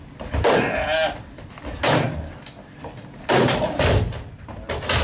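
Steel folding chairs clashing and striking, several sharp metal hits over a few seconds, with a wavering cry just after the first.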